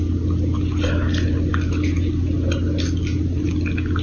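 A person chewing a mochi ice cream with the mouth close to the microphone: soft, irregular mouth clicks and smacks, over a faint steady low hum.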